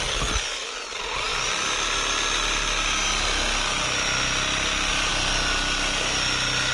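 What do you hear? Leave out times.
Chicago Electric reciprocating saw with a metal-cutting blade running and sawing through the nails between two nailed-together boards, its motor whine wavering with the load.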